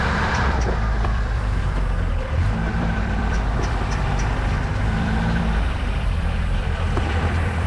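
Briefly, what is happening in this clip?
Military side-by-side utility vehicle driving, its engine running loud throughout and rising and falling in pitch as the throttle changes.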